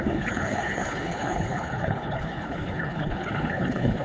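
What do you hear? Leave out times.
Scuba regulator breathing heard underwater through a camera housing.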